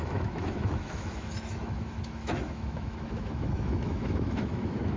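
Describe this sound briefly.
McNeilus rear-loader garbage truck at work: its diesel engine and hydraulics run with a swelling rumble as the packer compacts a heavy load of recycling. Carts bang against the hopper and the tipper, and bottles and cans clatter in throughout.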